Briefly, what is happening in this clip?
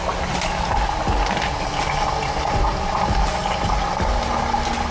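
Sous vide immersion circulator running in a tall pot of water at its set temperature, its pump churning and bubbling the water with a steady hum. A few light crinkles and splashes come as a plastic-bagged T-bone steak is lowered into the water.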